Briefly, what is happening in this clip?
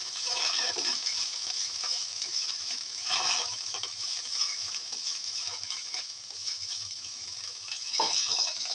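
Onion, garlic, ginger and fenugreek leaves sizzling in hot oil in a white-coated pan with a steady hiss. A spatula scrapes and stirs them across the pan in several separate strokes.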